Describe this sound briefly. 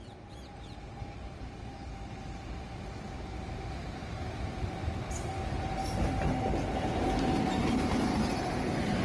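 Electric-hauled passenger train approaching and passing close by, growing steadily louder.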